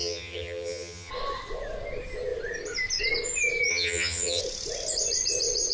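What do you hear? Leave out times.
A chorus of birds chirping and singing, with short whistles and fast repeated high trills coming and going, over a lower wavering call that runs through most of it.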